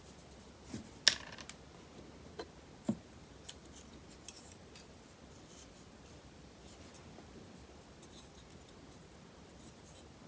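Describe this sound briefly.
A handful of small, sharp clicks and taps from plastic model-kit parts being handled and fitted together.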